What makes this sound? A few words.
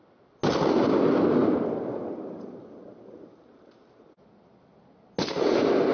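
rifle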